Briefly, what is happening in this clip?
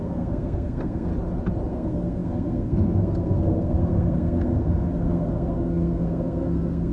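An engine drones steadily at an even pitch, with a few faint light clicks over it.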